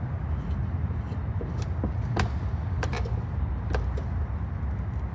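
A few sharp metallic clicks and taps as the threaded lock knob on a hydraulic aircraft jack is turned by hand, over a steady low hangar rumble.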